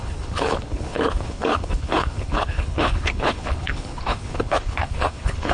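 Close-up crisp crunching of raw cucumber being bitten and chewed, about two sharp crunches a second, starting about half a second in.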